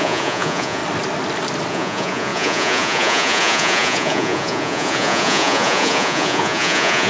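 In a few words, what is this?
sea waves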